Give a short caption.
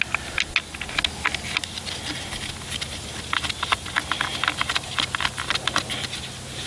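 Scattered light clicks and taps as metal dibble spikes and their screw fittings are handled and fitted on a wooden dibble wheel.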